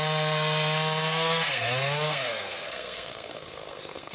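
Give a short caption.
Two-stroke chainsaw revving in short blips again and again, dropping back to idle between them.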